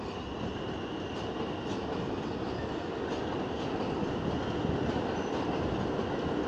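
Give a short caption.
New York City subway train running on the elevated tracks.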